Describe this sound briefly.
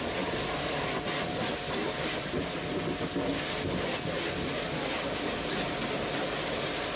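Pressure washer spraying a jet of water onto the plastic frame of an air-conditioner indoor unit.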